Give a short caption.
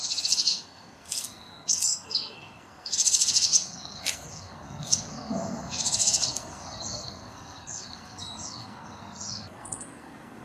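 Small birds chirping and calling in quick, repeated series.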